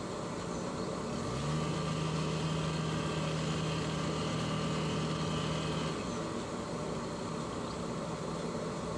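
Motor cruiser's engine idling, then throttled up about one and a half seconds in: its pitch rises quickly and holds steady for about four and a half seconds before it drops back to idle.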